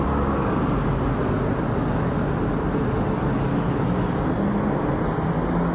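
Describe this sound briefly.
Boeing 787-9's jet engines heard from the ground as a steady, distant roar.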